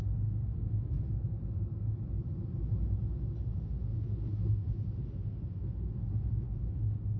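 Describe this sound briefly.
Steady low engine and road rumble inside a moving car's cabin.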